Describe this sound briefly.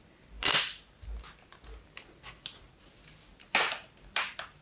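Kinetic sand crunching as a plastic heart-shaped cutter presses into it.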